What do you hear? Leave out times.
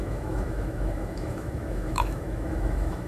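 A person chewing and biting food close to the microphone, over a steady faint hum.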